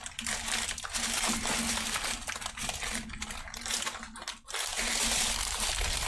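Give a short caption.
Small plastic bags of diamond-painting drills crinkling and rustling as they are handled and sorted, with little clicks.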